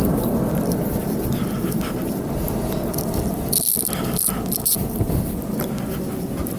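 Palms rolling a coil of air-dry clay back and forth on a wooden board, a soft steady rubbing. There are a few short hissy sounds about halfway through.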